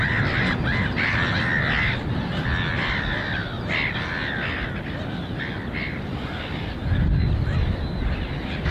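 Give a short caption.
A low rumble.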